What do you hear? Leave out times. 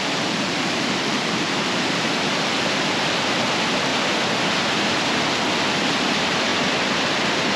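Mountain creek rushing down a steep rocky cascade in whitewater: a loud, steady rush of water heard close up.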